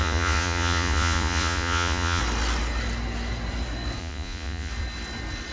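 The outdoor section of a DIY 120 V rotary-compressor heat pump running steadily: a compressor hum under the condenser fan, which the owner judges to sound pretty normal. It gets quieter about halfway through.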